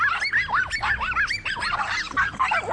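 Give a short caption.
Several dogs barking and yelping without pause, their calls overlapping.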